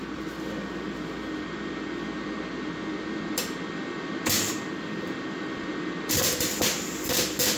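A 110-volt MIG welder's arc crackling and sputtering in several short bursts from about six seconds in, tacking a coated steel landing-gear part. Before the arc strikes there is only a steady low hum and a couple of faint clicks.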